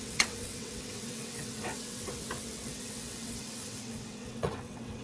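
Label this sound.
frying pan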